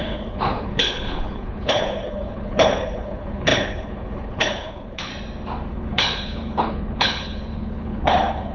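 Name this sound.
hammer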